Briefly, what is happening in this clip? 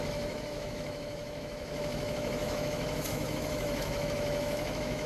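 Bulldozer engine running steadily under load while demolishing a house.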